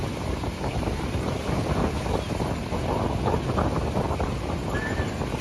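Sea waves breaking and washing up the sand at the water's edge, with wind buffeting the microphone.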